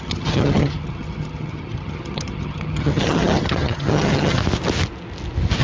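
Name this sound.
handling noise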